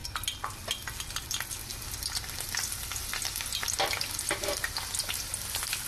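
Sliced zucchini rounds frying in hot oil in a pan: a steady sizzle full of sharp crackling pops, growing louder as more slices are dropped in.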